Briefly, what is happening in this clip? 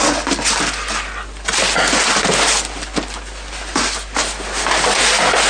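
Cardboard boxes being handled: irregular knocks and bumps with longer scraping, rustling stretches as boxed fireworks are set down and a large cardboard carton is shifted on the table.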